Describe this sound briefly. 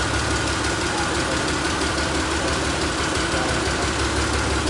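Ghazi tractor's three-cylinder diesel engine idling steadily with an even firing beat. It is running after its scuffed pistons were refitted with new piston rings.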